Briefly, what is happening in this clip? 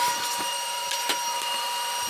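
Table saw with an 80-tooth triple-chip melamine blade running and ripping melamine-faced particleboard, together with a dust collector running, as a steady whine.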